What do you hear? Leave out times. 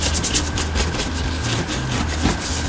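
Small stiff brush scrubbing and dabbing weathering pigment into satin fabric: many short, faint, scratchy strokes in irregular succession.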